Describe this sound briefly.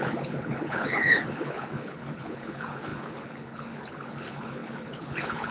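Sea-Doo jet ski idling.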